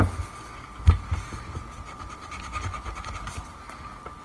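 Coloured pencils scratching on paper as two people draw, with a few sharp taps, the loudest about a second in.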